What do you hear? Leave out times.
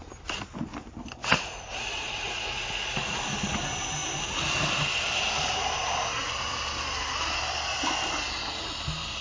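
Handheld drill with a mixing paddle churning filler into MMA resin in a plastic bucket.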